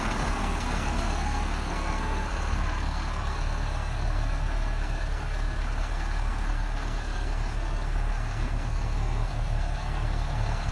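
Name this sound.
truck engine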